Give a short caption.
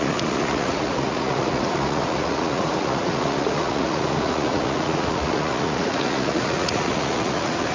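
Mountain stream rushing steadily over rocks and a small cascade.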